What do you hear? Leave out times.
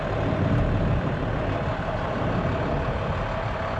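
Freightliner M2 service truck's diesel engine running steadily at idle.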